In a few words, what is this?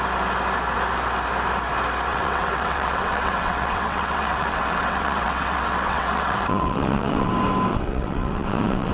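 fire engine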